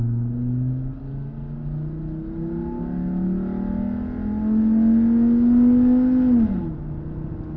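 Chevy Colorado pickup engine under full-throttle acceleration, heard inside the cab, its pitch climbing steadily with a couple of step changes as the automatic shifts up. It is loudest near the end, then drops sharply about six and a half seconds in as the throttle is released. The engine is running with its exhaust-manifold catalytic converter gutted.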